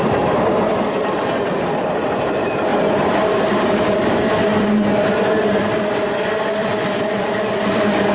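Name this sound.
freight train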